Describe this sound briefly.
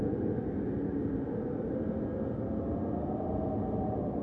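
Deep, steady droning rumble from the performance's sound score.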